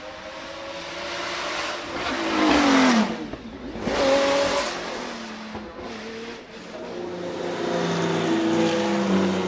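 Porsche 917K's air-cooled flat-12 racing engine passing at speed. It is loudest about two and a half seconds in, with its pitch dropping as it goes by, and loud again a second later. Near the end an engine builds up once more.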